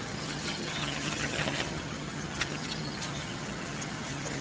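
Muddy water sloshing and splashing as hands grope for fish in a shallow, weedy channel, with a few sharp splashes about one and a half seconds in, over a steady rushing outdoor noise. A bird calls in short descending trills.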